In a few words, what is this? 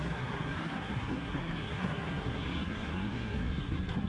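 tractor engine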